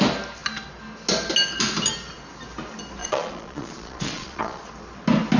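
Metal forks clinking and knocking against ceramic bowls and plates during a meal: a string of separate clinks, some with a short ring, the loudest two close together near the end.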